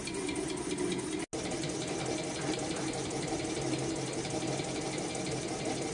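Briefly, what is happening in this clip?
Home-made rocking-beam model steam engine running fast on compressed air, a steady rapid chatter of exhaust beats and moving valve gear.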